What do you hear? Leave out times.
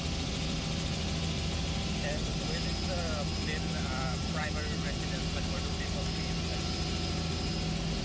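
Helicopter engine and rotor droning steadily, heard from inside the cabin in flight.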